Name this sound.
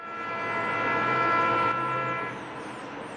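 train horn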